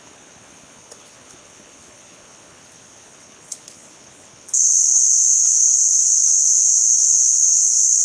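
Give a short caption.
Cicadas droning in a steady, high-pitched chorus.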